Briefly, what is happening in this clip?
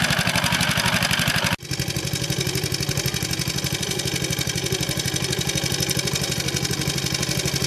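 Engine of a farm plowing machine running steadily.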